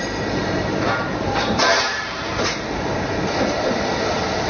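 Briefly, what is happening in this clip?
BLM Adige CNC tube laser cutting machine's automatic loader and feed running, moving a long steel tube along its roller bed into the chuck.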